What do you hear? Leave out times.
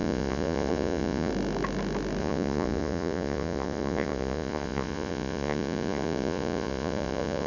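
Steady low electrical hum on an old camcorder recording, under a murmur of distant voices and a few faint knocks.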